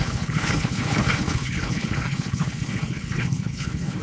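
Water poured in a steady stream from a metal pot through a funnel into a plastic backpack sprayer tank, filling the tank.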